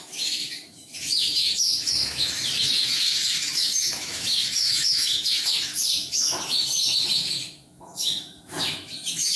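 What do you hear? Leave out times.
House sparrows chirping.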